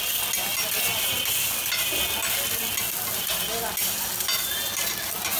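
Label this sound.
frying eggs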